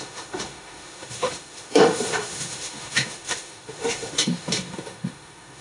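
Handling of a plastic motor-oil jug and funnel at the engine's oil filler while topping up the oil: a sharp knock about one and a half seconds in, then scattered light knocks and clicks as the oil is poured.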